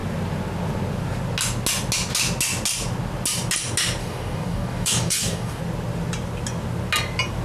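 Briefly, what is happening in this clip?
Locking pliers and C-clamps being released from a steel-plate babbitt mould fixture and dropped on a steel bench: irregular sharp metallic snaps, clinks and clanks in clusters, over a steady low shop hum.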